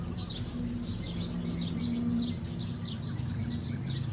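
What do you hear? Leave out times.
Small birds chirping rapidly and continually over a low steady rumble.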